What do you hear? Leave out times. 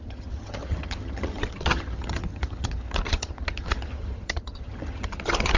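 Brown-tabby-and-white cat crunching dry kibble.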